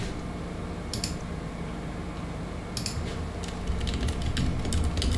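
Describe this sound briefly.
Computer keyboard keys tapped: a few scattered keystrokes.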